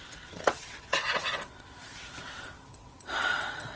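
Paper sticker sheets being picked up and handled, a dry rustling and sliding of paper with a few light clicks.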